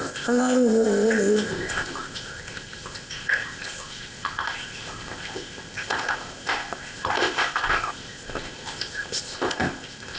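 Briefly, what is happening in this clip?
Child chewing a chewable multivitamin.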